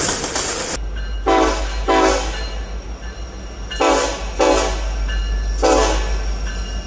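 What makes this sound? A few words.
train horn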